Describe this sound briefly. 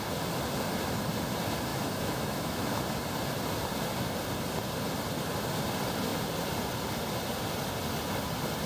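Waterfall in heavy white-water flow, pouring over rock ledges: a steady, unchanging rush of falling water.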